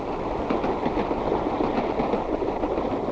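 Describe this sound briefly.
Freight train of covered goods wagons rolling past on the tracks, its wheels clattering over the rail.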